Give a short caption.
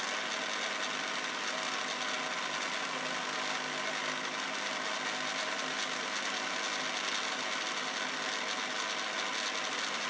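Homemade Quorn tool and cutter grinder running. Its motor spins an 80-grit disc wheel in a steady whir with several even tones while a parting tool bit is ground against the wheel.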